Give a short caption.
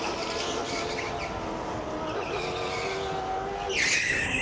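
Biz electric go-kart motor whining, its pitch rising and falling as the kart speeds up and slows through the corners, over tyre noise on the track.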